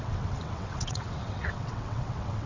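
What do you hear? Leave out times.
Handling and movement noise while a pool-noodle catfish line is pulled in from a bayou bank.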